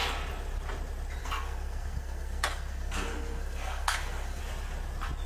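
Construction-site noise: a steady low rumble with about six sharp knocks at uneven intervals.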